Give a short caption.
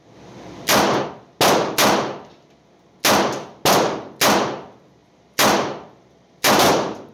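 Shots from a Smith & Wesson Model 12 aluminum-frame .38 Special snub-nose revolver fired double action on an indoor range: about nine sharp reports at irregular intervals, each with a short echo.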